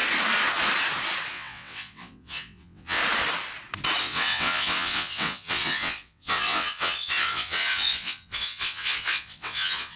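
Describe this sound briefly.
A hammer smashing a porcelain toilet bowl.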